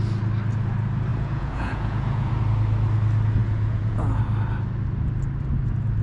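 Road traffic on a bridge: a steady low hum with an even wash of noise and faint voices.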